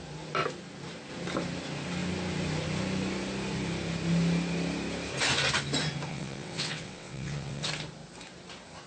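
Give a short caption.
Scattered light knocks and clicks as wooden boards, a small wooden disc and a ballpoint pen are handled and set down on a wooden workbench, over a faint low hum.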